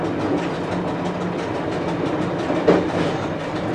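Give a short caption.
Bluebird diesel railcar running on broad-gauge track, heard from on board: a steady running noise with wheels clicking over rail joints.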